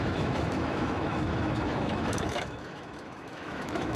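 Mountain bike rolling over paving stones: a steady rumble and rattle from the tyres and frame, which eases after about two and a half seconds.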